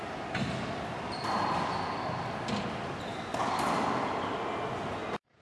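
Racquetball rally: the ball cracking off rackets and the court walls several times, each hit ringing in the enclosed court. The sound cuts off abruptly near the end.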